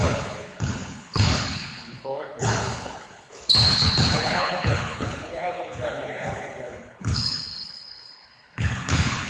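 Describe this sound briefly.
A basketball bouncing repeatedly on a hardwood gym floor during play, with shoes squeaking and players' voices in the hall.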